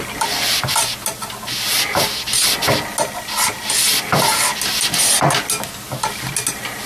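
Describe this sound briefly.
A brass cleaning rod with a bore mop wrapped in oil-soaked paper-towel strips is worked back and forth inside the steel compression tube of a Crosman spring-piston air rifle. It makes repeated scraping and rubbing strokes, with many small clicks and knocks as the rod meets the tube and is twisted.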